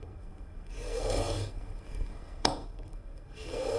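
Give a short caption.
Steel chisel bevel in a honing guide rubbed on dry 320-grit sandpaper over glass.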